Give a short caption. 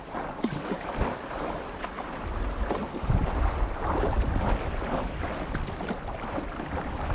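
Kayak on a river: paddle strokes and water splashing and rushing against the hull, with wind buffeting the microphone in low rumbles now and then.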